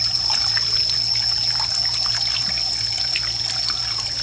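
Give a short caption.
Water trickling down a small rock waterfall into a garden pond.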